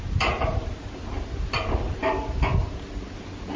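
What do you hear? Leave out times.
Irregular metal-on-metal clinks and clanks, about seven sharp knocks spread unevenly, as a wrench works on the anchor bolts at the foot of a steel windmill tower. A low steady rumble runs underneath.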